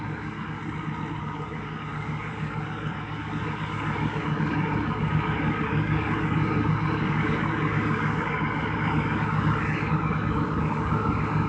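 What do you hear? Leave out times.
Massey Ferguson 385 and Fiat 640 tractors' diesel engines running steadily under load while a tractor-driven straw chopper whirs and blows chopped straw.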